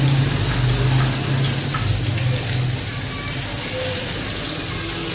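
Cornflour-coated chicken pieces deep-frying in a pan of hot oil, a steady sizzle. A low hum underneath fades out about two and a half seconds in.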